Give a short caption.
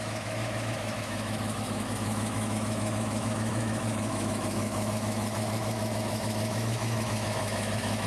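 Classic Ford's engine idling with a steady, even low hum.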